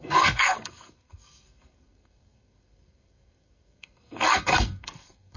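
Paper trimmer's sliding blade cutting through a strip of designer paper, two quick rasping strokes about four seconds apart, each under a second long, trimming off the score lines.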